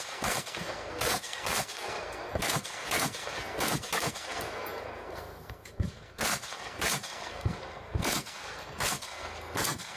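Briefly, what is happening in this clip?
Semi-automatic AR-15-style rifle firing about two dozen shots, many in quick pairs.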